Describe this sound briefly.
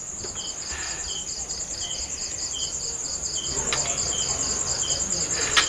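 Insects chirping.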